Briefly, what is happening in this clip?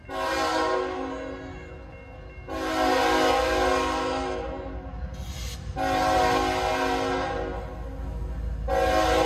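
Norfolk Southern GE ET44AC diesel locomotive's multi-chime air horn sounding six blasts: four long ones, a short one.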